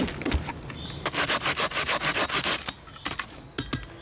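Wooden logs knocking as they are handled and set down, then a saw cutting through wood in quick, even back-and-forth strokes for about a second and a half. A couple of sharp wooden knocks come near the end.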